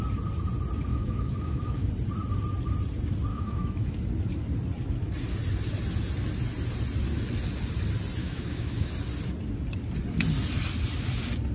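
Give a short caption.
Water hissing out of a hose watering wand's spray nozzle onto potted succulents, coming and going in short spells.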